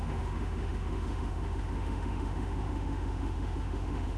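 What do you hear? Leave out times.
2013 Chevrolet Silverado's V8 with a Stage 2 BTR camshaft and cat-deleted exhaust, idling steadily through the exhaust with the cam's little chop.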